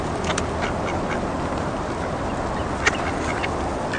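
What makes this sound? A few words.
duck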